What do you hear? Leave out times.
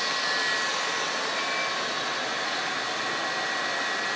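A UV inkjet ticket-printing machine running: a steady whir of air and motor noise with a few thin, steady whining tones. A few brief clicks sound over it.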